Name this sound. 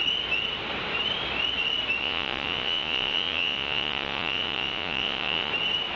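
eagle wings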